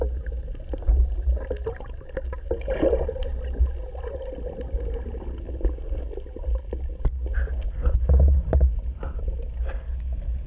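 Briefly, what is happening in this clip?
Underwater noise picked up through a camera housing on a speargun during a freedive: a steady low rumble of water flowing past, with scattered sharp clicks and knocks.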